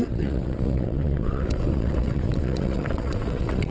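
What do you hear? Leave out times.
Mountain bike ridden fast down a dirt forest trail: a steady rumble of tyres on dirt and wind buffeting the body-mounted camera's microphone, with a few sharp knocks over bumps.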